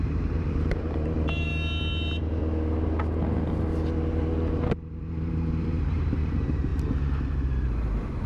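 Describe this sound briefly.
Kawasaki Z900's inline-four engine running steadily at low to moderate revs, heard from on the bike.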